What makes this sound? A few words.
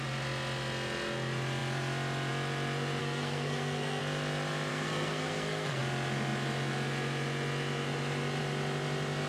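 race car engine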